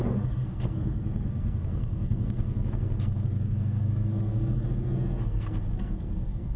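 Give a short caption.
A 2006 Dodge Charger's 5.7-litre Hemi V8 running while the car cruises, a steady low drone heard from inside the cabin.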